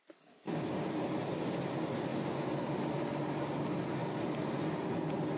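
Steady road and engine noise inside a moving car, starting abruptly about half a second in. Before it, a few faint clicks.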